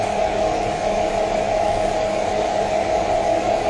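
Electric skateboard hub motor spinning unloaded at top speed, about 2,130 rpm, starting suddenly and then running as a steady even hum.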